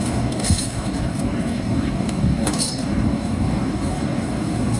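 Metal tongs clinking against a stainless-steel wire draining rack as fried fritters are picked off, two sharp clinks about a second in and near three seconds in, over steady background noise.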